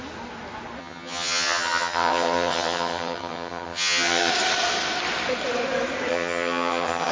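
Kendo fencers shouting kiai. Long, loud yells break out suddenly about a second in and again about three and a half seconds in, echoing around a large hall. A few sharp cracks of bamboo shinai striking come between them.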